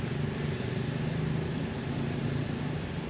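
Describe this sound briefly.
Steady low engine hum, like a motor vehicle running nearby.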